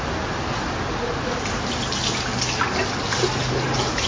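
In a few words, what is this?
water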